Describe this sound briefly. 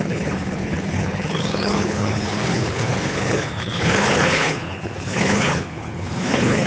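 Lifted square-body GMC pickup on big mud tires running through a mud pit, its engine revving up and down with short bursts of splashing water and mud. A steady high whine runs underneath.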